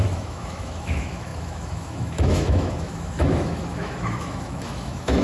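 Several dull knocks and thumps at irregular intervals, the loudest a pair about two seconds in, with another about a second later and one near the end.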